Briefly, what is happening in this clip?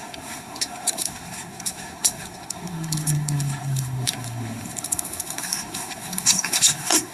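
Small metal clicks and taps of steel washers and a nut being handled and fitted onto a metal rod through a stack of plywood discs.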